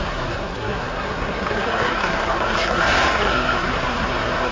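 Motorcycle engine idling at a standstill in slow street traffic, with a steady rumble of surrounding vehicles.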